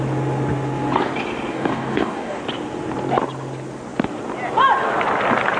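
Tennis rally: five or six sharp racket-on-ball hits about half a second to a second apart, the last one an overhead smash that wins the point. A short shout follows near the end, and the crowd starts cheering and applauding.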